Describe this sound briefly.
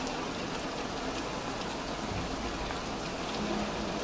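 Steady rain falling on a wet street and pavement: a dense, even hiss with faint scattered drop ticks.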